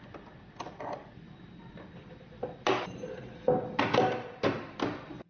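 Clicks and light metallic knocks as a metal bobbin case is fitted into a Janome sewing machine's front-loading hook and the machine's parts are handled. There are several sharp taps, some with a short ring, and they are loudest in the second half. The sound cuts off suddenly near the end.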